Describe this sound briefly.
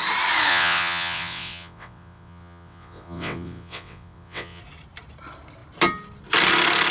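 Corded electric impact wrench loosening the nuts on the strut-to-knuckle bolts.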